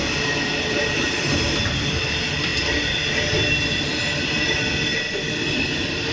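Freight train of open box wagons rolling past at speed: a steady rumble of steel wheels on rail with a high, steady whine over it.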